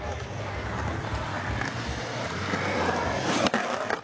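Skateboard wheels rolling on a concrete bowl, the rolling noise building toward the end, with a couple of sharp clacks from the board near the end.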